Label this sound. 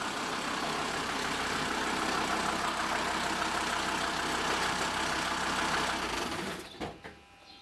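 car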